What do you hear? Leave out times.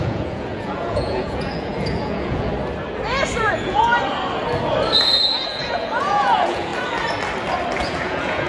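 Basketball bouncing on an indoor gym court amid a constant hubbub of crowd and player voices in a large hall.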